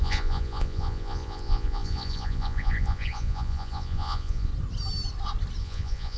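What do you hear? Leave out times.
Wild birds calling.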